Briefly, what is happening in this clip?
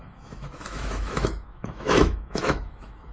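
Cardboard shipping box being handled and torn open: a run of short scraping and ripping sounds from the cardboard and its flaps, with scattered sharp knocks, the loudest one late on.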